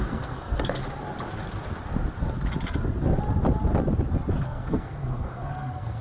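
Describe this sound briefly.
A boat's outboard motor running steadily under loud wind rumble on the microphone, with scattered splashes of choppy water against the hull.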